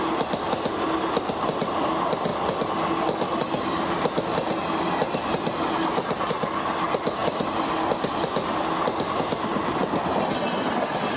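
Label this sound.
train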